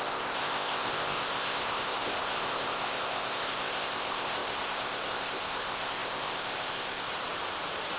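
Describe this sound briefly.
Waterfall spilling over a low dam and down ice-covered rocks: a loud, steady rush of falling water.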